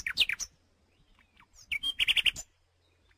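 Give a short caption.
Recorded birdsong spliced from several takes.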